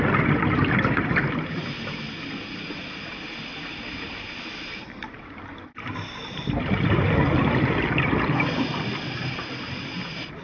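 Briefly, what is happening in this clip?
Scuba divers exhaling through their regulators underwater.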